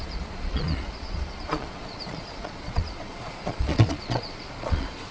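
A plastic drum being handled and set down on the ground: a few knocks and thuds in the second half, the loudest about four seconds in. Small birds chirp steadily in the background.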